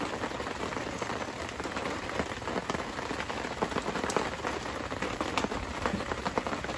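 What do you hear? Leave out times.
Heavy rain falling steadily, a constant hiss dotted with many separate drop hits close by.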